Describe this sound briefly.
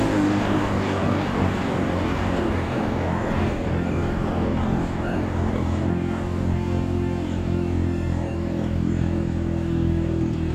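Dirt bike engine running under the rider, loud and steady.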